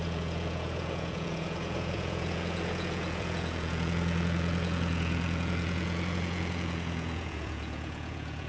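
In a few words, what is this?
tractor engine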